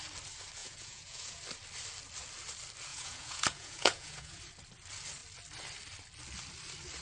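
Plastic bubble wrap crinkling and rustling as it is crumpled and unwrapped by hand, with two sharp clicks a little under halfway through.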